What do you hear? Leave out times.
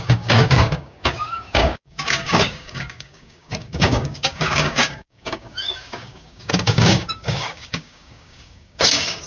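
Metal doors of an Alfa Plam wood-burning kitchen stove being handled: repeated clanks and thuds, coming in about half a dozen bursts, as the oven and firebox doors are opened and shut.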